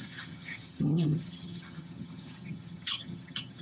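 A man's single short voiced grunt about a second in, then a few light clicks of chopsticks against a plastic food box near the end.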